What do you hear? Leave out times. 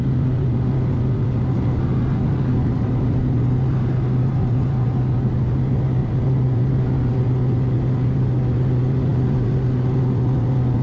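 Engine and propeller drone of a small high-wing propeller plane heard from inside the cabin while climbing after takeoff.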